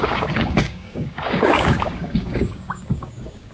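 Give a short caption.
Water sloshing and splashing against a plastic fishing kayak's hull as it is handled in the shallows, with scattered knocks and clicks from the hull and gear.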